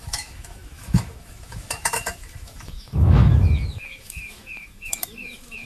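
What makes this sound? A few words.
bird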